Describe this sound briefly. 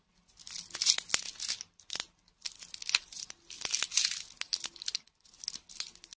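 Close handling of paper and a small cardboard box.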